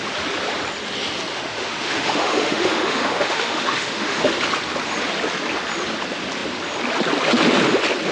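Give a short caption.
Small waves washing onto a sandy beach.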